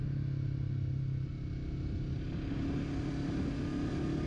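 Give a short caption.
Yamaha MT-03's 321cc twin-cylinder engine running steadily under way, its pitch sagging and rising a little now and again with the throttle, over a low rush of wind noise.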